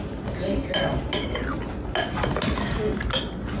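A metal spoon clinking against a stainless steel food jar, about five separate light clinks.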